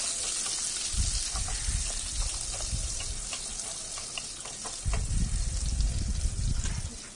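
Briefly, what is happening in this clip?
Sliced onions sizzling in hot ghee and oil with whole spices in a pan, stirred with a spoon that clicks and scrapes against the pan now and then.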